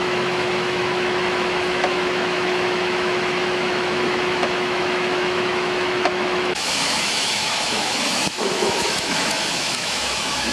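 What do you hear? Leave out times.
Steady whirring machine noise with a low hum.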